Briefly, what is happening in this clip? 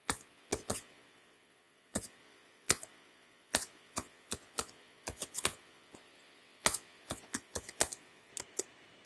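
Typing on a computer keyboard: irregular keystroke clicks, some single and some in quick runs.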